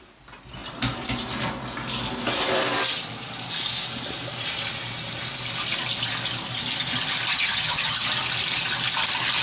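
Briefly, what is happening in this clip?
Water from a pull-down kitchen faucet running into the empty stainless-steel pot of a brewing kettle, filling it to check that it is watertight. After a few handling clicks.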